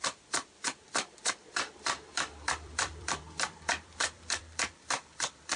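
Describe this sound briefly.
A tarot deck being shuffled in the hands.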